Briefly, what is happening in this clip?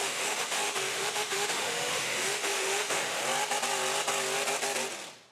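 Off-road rock buggy's engine revving hard at high throttle on a steep climb, its pitch wavering, with scattered sharp knocks.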